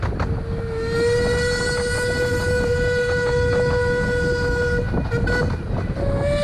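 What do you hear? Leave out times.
Whistles of a 15-inch-gauge Romney, Hythe & Dymchurch Railway locomotive sounding five long blasts, some chords of several notes and others single notes, the later ones louder. Under them is the steady rumble of the train.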